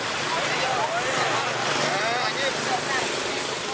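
Road traffic: a vehicle driving past, with a steady low engine hum through the middle, under people's voices chattering.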